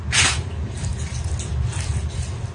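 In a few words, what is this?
kitten paws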